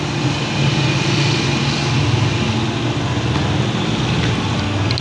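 A steady low mechanical drone that holds at an even level throughout.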